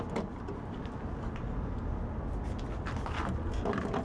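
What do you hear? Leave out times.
Scattered plastic clicks and knocks from handling a television's plastic back housing while fitting a small push-reset circuit breaker into it, over a steady background noise.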